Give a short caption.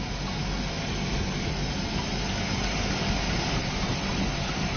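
Split air conditioner outdoor unit running: a steady, loud low hum and rumble of compressor and fan.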